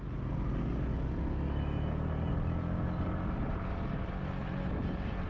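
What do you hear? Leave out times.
Street traffic with motor vehicle engines running, a steady low hum.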